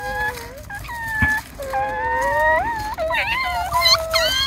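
Japanese raccoon dog (tanuki) pups whimpering. Their long whines waver up and down in pitch, and several pups cry at once, overlapping more thickly in the second half.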